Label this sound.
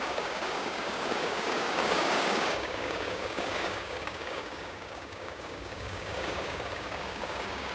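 rain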